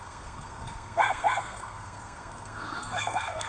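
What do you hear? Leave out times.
Dogs giving short, high-pitched yips and barks in small bursts several times while chasing each other in play.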